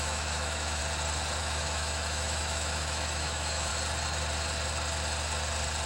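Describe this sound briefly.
Steady running hum of an 8mm film projector, a low drone with a constant whine and hiss above it.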